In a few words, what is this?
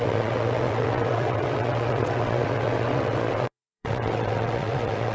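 background noise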